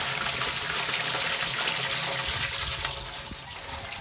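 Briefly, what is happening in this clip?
Two light clicks.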